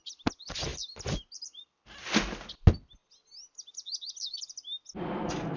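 Short high chirping calls mixed with a series of sharp knocks and thuds, then a steady low rumbling noise starts suddenly about five seconds in.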